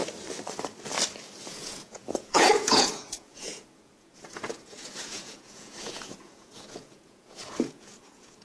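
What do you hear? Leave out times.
Paper pages rustling and a phone being handled close to its microphone as a notebook is leafed through.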